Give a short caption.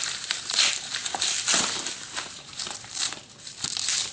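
Bubble wrap crinkling and crackling as it is handled and a Blu-ray case is pulled out of it by hand.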